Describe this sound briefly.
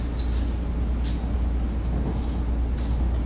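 Cabin noise of an MTR East Rail Line Metro-Cammell electric multiple unit (MLR refurbished stock) running at speed: a steady low rumble from wheels on track, a steady hum, and scattered sharp clicks.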